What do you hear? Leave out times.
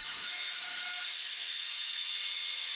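DeWalt plunge router running with a steady high whine, its bit cutting into a plywood workpiece.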